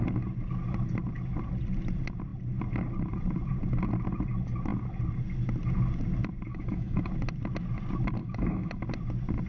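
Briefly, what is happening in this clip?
Vehicle driving steadily along a gravel dirt road: constant engine and tyre rumble with frequent small clicks and rattles.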